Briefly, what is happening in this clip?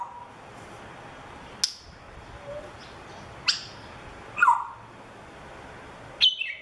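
African grey parrot making a scattered series of short clicks, chirps and brief gliding whistles.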